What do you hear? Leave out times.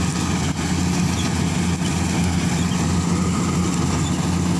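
Combine harvester running steadily as it cuts standing wheat: a loud, even engine and machinery drone with a faint steady higher tone over it.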